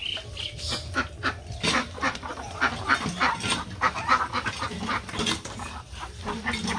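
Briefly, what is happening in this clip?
Domestic ducks quacking over and over in short calls.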